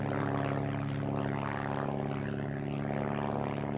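Van's RV-8 aerobatic aircraft's propeller engine droning at a steady pitch as it climbs near-vertically.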